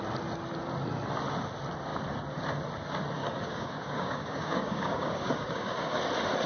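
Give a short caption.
Boats running at speed on open water.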